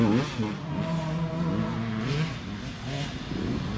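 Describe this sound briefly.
Youth dirt bike engines revving up and down repeatedly as several bikes ride past one after another, their pitch rising and falling with the throttle.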